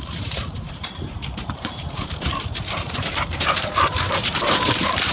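Footsteps of a person and a dog crunching on gravel, getting louder and busier in the second half, with a dog panting.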